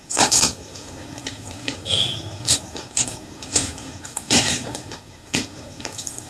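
Close-up eating sounds: a raw green chilli being bitten and chewed, giving sharp, crisp crunches spaced about a second apart, six or so in all.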